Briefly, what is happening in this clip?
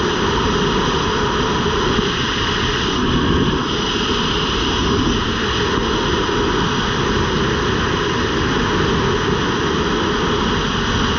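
Steady wind noise rushing over the camera's microphone as the skydiver flies through the air on the jump, loud and even throughout, with slight swells in the gusting.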